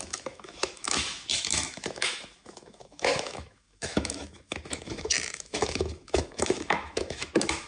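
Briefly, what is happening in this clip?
Hard clear-plastic toy capsule being worked open by hand: irregular knocks, cracks and crinkles of plastic, the packaging slow to give.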